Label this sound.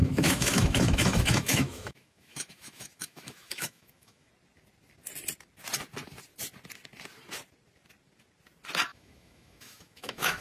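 handling noise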